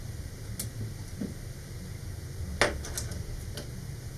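A handful of faint small clicks and taps from hands handling a bottle of liquid plastic cement, a fine brush and small plastic parts on a workbench cutting mat, the sharpest about three seconds in, over a low steady room hum.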